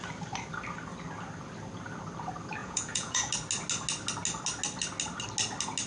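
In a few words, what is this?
stirring utensil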